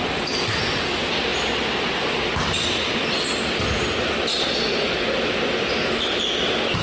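Volleyball being played on a hardwood gym floor: the ball struck or bouncing several times in sharp smacks, with short high squeaks of sneakers on the floor, over the steady background noise of the large hall.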